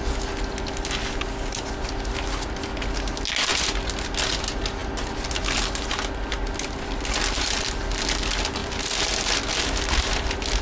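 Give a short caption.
Plastic packaging crinkling and rustling in irregular bursts as it is handled, over a faint steady hum.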